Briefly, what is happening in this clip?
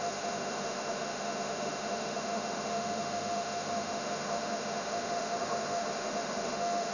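Optimum D180x300 Vario mini lathe running up.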